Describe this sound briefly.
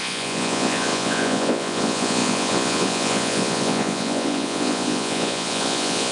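Preserved steam locomotive working a train.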